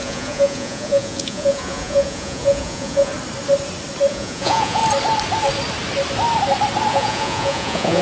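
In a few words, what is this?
bird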